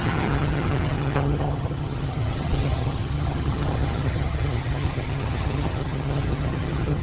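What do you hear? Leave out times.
Motorcycle engine running steadily as the bike rides over a rough gravel and rock track.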